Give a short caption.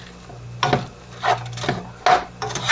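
Wooden spoon stirring rice and ground beef in a skillet: irregular light taps and clicks of the spoon against the pan, with a few soft scraping strokes.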